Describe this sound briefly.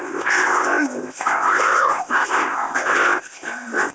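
Yorkshire terriers growling almost without pause in rough play over a tug toy, the growls rising and falling with short breaks between them.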